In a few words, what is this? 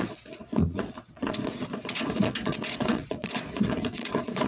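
ratchet wrench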